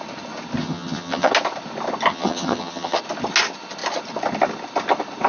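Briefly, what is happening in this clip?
Long-handled broom and plastic dustpan sweeping a wooden floor while kittens play on them: irregular brushing and scattered light taps and knocks, with the patter of small paws.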